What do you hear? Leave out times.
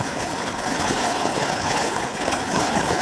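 Motor scooter engine running steadily at cruising speed, with wind rushing over the onboard camera; the level swells and eases gently.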